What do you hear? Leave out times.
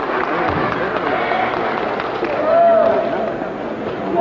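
Indistinct crowd chatter and voices echoing in a large arena hall, with no clear words.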